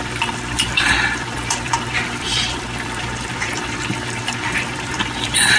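Tomato and pork sauce simmering in a frying pan, with small scattered bubbling pops and ticks. A brief louder noise comes about five seconds in.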